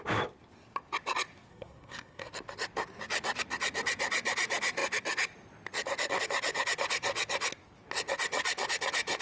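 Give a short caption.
Hand file rasping back and forth across the wooden tang of an AK buttstock in runs of rapid, even strokes with short pauses. It is taking off a little wood at a time to fit the stock to a new receiver. A couple of sharp knocks stand out between runs.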